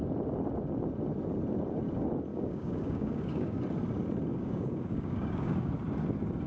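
Motorcycle engine running steadily while riding, mixed with wind rumble on the microphone.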